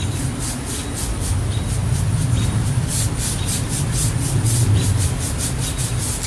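Paintbrush bristles stroking chalk paint onto a wooden chair back: a rapid series of short brush strokes, several a second, over a steady low rumble.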